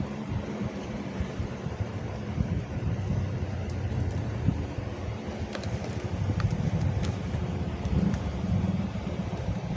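Taped paper parcel being handled and turned close to the microphone, giving a steady rubbing rustle, then slit open with a utility cutter, with several sharp clicks and scrapes in the second half.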